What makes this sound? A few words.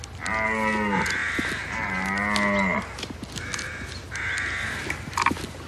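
bison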